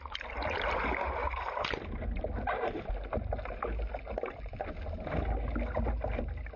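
Seawater splashing and rushing over a surfboard-mounted camera's housing as the surfer paddles and dives the board under a wave, with a heavy low rumble of water on the housing. The sound turns duller and muffled about two seconds in while the camera is underwater.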